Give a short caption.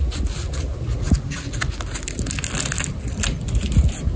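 Soft bread being torn and crumbled by hand.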